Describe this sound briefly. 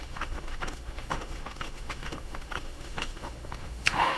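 Close-miked wet chewing of meatball and spaghetti, a dense run of small mouth clicks.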